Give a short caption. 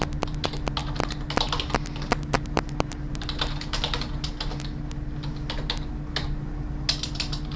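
Typing on a computer keyboard: runs of keystrokes with short pauses between them, over a steady low hum.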